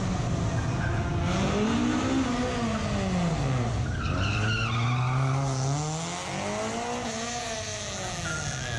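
Car engine driven hard through a cone slalom, revs climbing and dropping back several times, with brief tyre squeals about four seconds in.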